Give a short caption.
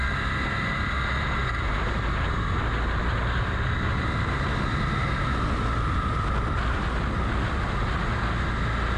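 Motorcycle engine running under way with a steady rush of riding wind noise.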